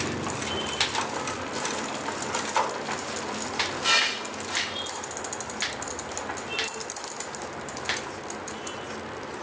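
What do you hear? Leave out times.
Bicycle rear wheel spinning freely.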